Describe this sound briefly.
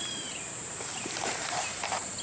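Steady, high-pitched insect drone.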